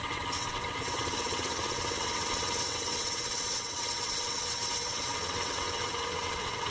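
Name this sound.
lathe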